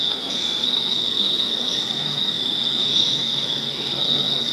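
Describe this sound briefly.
Evening chorus of crickets and other insects trilling steadily in a high, even pitch, with a fainter, higher chirp repeating regularly over it.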